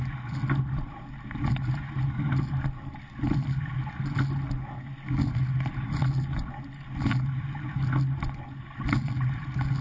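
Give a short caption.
Racing rowing shell (a sweep pair) under way.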